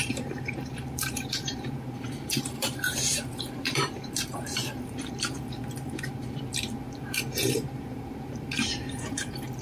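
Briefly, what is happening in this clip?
Close-up eating sounds: irregular chewing, lip smacks and slurps of noodles and meatball soup, with a metal spoon clicking against a ceramic bowl now and then.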